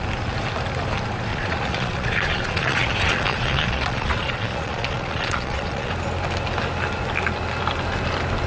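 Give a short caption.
Mercury outboard motor idling steadily on a fishing boat, with wind on the microphone.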